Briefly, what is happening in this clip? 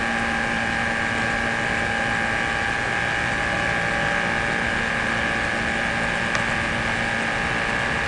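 Steady hum with a high, even whine from an N scale model train running slowly: the locomotive's small electric motor and the wheels rolling on the track.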